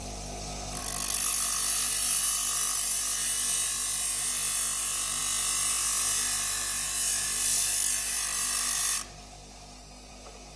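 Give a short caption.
A power grinder runs steadily while its abrasive wheel grinds a notch into the threads of a wood screw, turning the screw into a thread-cutting tap.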